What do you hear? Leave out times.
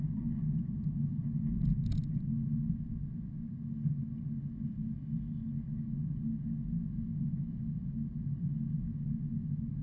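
A heavy truck's engine running steadily with a low, even drone.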